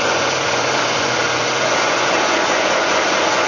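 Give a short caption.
DeWalt scroll saw running steadily, its reciprocating blade cutting through a taped stack of maple boards.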